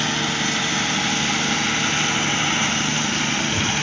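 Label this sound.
crane engine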